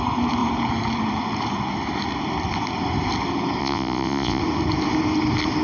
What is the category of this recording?
Sound effects > Vehicles